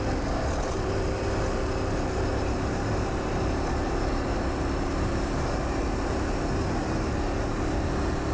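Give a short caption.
Aprilia Tuareg 660's parallel-twin engine running at a steady cruising speed, with heavy wind noise over it while riding.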